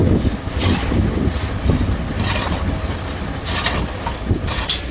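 An engine idling steadily, with the scrape and hiss of a shovel digging and flinging dry sand several times.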